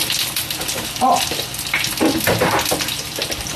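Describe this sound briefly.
Dumplings sizzling as they fry in oil in a pan.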